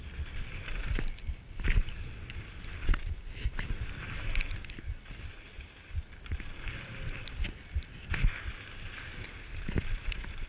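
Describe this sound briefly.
Mountain bike running fast down a rough dirt and rock trail: a steady rumble of tyres on gravel and wind on the microphone, broken by frequent sharp knocks and rattles as the wheels strike rocks and bumps.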